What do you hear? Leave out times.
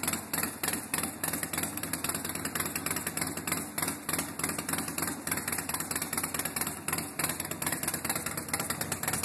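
2003 Harley-Davidson Night Train's Twin Cam 88B V-twin idling steadily through its short dual exhaust pipes.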